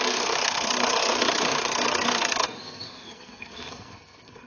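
Power impact wrench hammering steadily as it spins off the upper rear shock-absorber mounting bolt, then cutting off suddenly about two and a half seconds in.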